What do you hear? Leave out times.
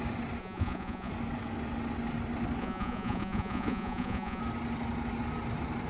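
A diesel fire engine idling.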